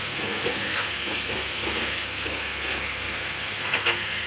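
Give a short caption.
Chopped onions and ginger-garlic paste sizzling in hot oil in a steel kadai, with a spatula scraping and knocking against the pan now and then as they are stirred. The onions are being fried towards golden.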